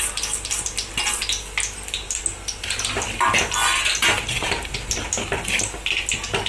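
Wooden spoon stirring thick, sticky rice-and-lentil pongal in a clay pot as crumbled jaggery is mixed in: irregular wet scrapes and clicks.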